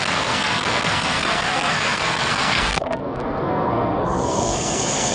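Pool water sloshing and splashing right against a waterproof action camera sitting at the waterline, a steady rushing hiss. About three seconds in it abruptly turns muffled and dull, losing its treble.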